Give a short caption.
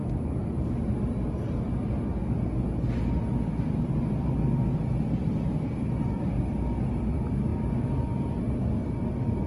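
Steady low rumble of supermarket background noise with a faint constant whine, and a few faint clicks scattered through it.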